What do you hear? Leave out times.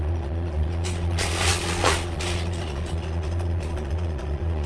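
Frying pan heating on an electric coil burner: scattered light ticks and crackles over a steady electrical hum.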